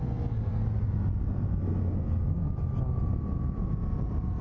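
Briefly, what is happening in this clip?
Aprilia Tuono 1000R's V-twin engine heard on board while riding, its pitch repeatedly climbing under acceleration and dropping back as the rider shifts gear and eases off for curves.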